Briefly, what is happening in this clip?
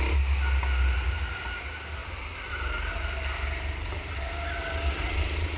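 Onboard go-kart engine running at speed, climbing in pitch as the kart accelerates down each straight and falling away when it lifts for the corners, several times over, with a heavy low rumble throughout.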